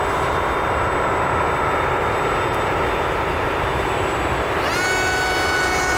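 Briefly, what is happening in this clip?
Electric RC airplane's brushless motor, powered by a 3S LiPo, whining as the plane flies, slowly growing louder.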